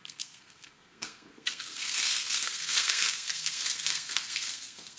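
Paper name slips rustling and crinkling as they are handled: a few light ticks at first, then a dense rustle from about two seconds in that fades near the end.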